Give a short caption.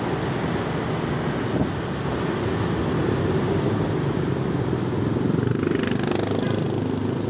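Motorcycle engine running steadily at cruising speed, mixed with wind rushing over the helmet-mounted microphone and the hum of surrounding motorcycle traffic.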